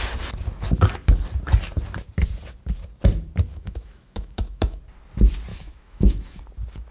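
Hands kneading and rounding soft yeast bun dough on a silicone baking mat: irregular soft thumps and pats of dough pressed and turned on the mat, with a few sharper single knocks in the middle.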